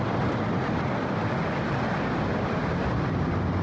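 Hoosier Hurricane wooden roller coaster train rumbling loudly and steadily over its wooden track overhead, a dense clattering roar with a deep low rumble.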